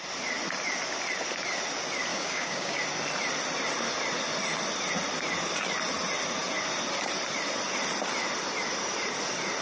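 Night-time chorus of calling insects: a steady high hiss with a short falling chirp repeating about two and a half times a second. A few sharp clicks stand out, the loudest about six seconds in.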